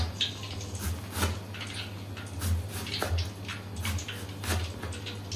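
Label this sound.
knife chopping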